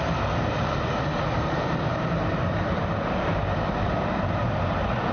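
A heavy vehicle engine running steadily, a low drone with street traffic noise over it.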